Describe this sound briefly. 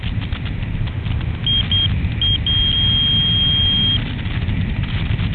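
Skydiver's audible altimeter sounding its canopy altitude alerts.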